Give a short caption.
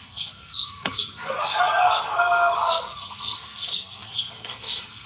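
Countryside birds calling.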